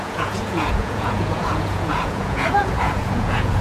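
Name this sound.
dog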